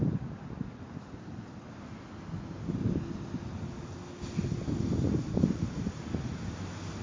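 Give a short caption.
A Volvo B5LH hybrid double-decker bus driving past close by on a wet road.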